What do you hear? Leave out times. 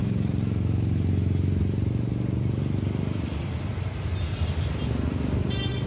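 Road traffic passing close by.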